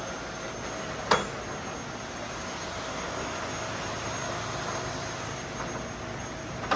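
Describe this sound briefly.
Heavy truck engine running steadily.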